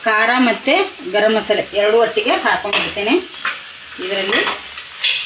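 Chopped onion and tomato frying in oil in a pan, stirred and scraped with a steel spoon as spice powders are added, with a few sharp clicks of the spoon on the pan. A person's voice talks over it for most of the time, pausing about two thirds of the way through.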